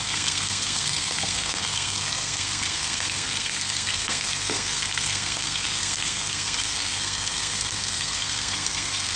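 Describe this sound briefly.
Chapli kababs (minced-meat patties) sizzling steadily as they shallow-fry in oil in a black iron pan, with a few sharp clicks.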